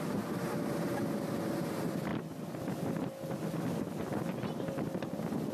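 Motorboat under way at speed: engine running with the wake churning and spraying behind, and wind buffeting the microphone.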